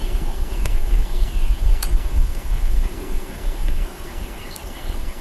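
Small birds chirping faintly at dusk over a low rumble on the microphone, with a single sharp click about two seconds in.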